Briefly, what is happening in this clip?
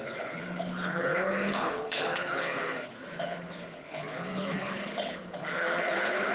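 A large flock of ewes and lambs bleating, many calls overlapping at different pitches.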